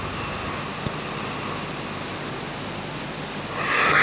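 A long, slow, faint sniff through the nose at a glass of ale, smelling its aroma. A louder breath begins near the end.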